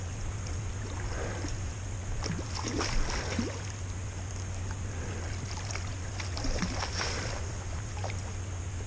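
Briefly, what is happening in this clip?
A hooked steelhead splashing and swirling at the water's surface while it fights on the line, heard as scattered short splashes and clicks over a steady low hum.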